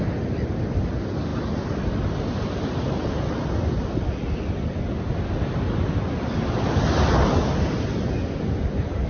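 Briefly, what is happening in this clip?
Ocean surf breaking on the beach.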